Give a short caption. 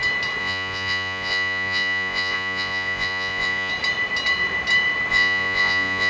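Japanese railway level-crossing alarm ringing steadily, a fast, even run of pitched dings, while an old electric railcar approaches the crossing slowly.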